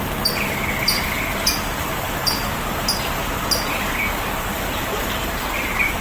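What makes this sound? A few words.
bird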